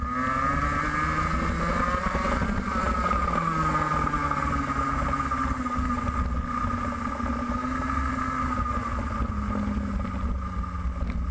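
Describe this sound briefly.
Racing kart engine heard from onboard, its pitch rising as it accelerates out of corners and dropping back under braking several times, with a steady low rumble underneath.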